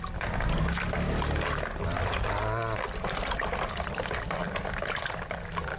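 Hands splashing and swishing plastic toy animals through a tub of foamy soapy water, a steady run of irregular sloshes and drips.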